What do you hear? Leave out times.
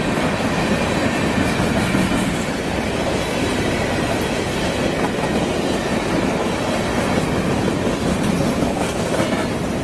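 Covered hopper cars of a BNSF freight train rolling past close by: a steady rumble with the clack of wheels over rail joints.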